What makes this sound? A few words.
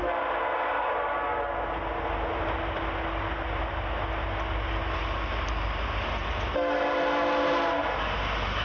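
train horn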